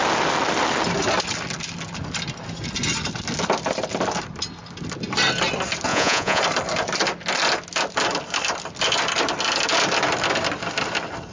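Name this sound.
anchor chain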